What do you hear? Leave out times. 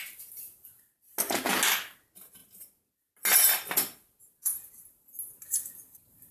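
Chainsaw engine parts and metal hand tools clinking and knocking on a workbench during disassembly: many short, irregular clinks and clatters.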